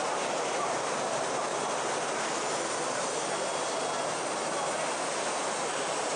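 Steady, even din of a busy exhibition hall, with crowd chatter mixed into the background and no single event standing out.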